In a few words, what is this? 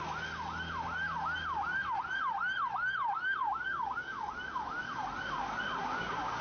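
police siren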